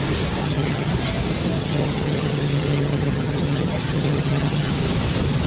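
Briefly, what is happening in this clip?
Loud, steady low rumble and rush recorded while riding a moving fairground ride, with faint voices in the background.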